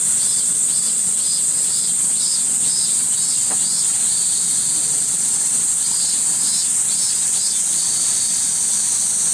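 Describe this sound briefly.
Chorus of cicadas: a steady, high-pitched shrill drone, with bouts of rapid pulsing chirps a little lower in pitch repeating over it.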